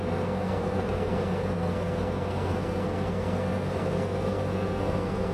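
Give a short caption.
Daimler Ferret Scout Car's Rolls-Royce B60 straight-six petrol engine running steadily under load as the armoured car drives along.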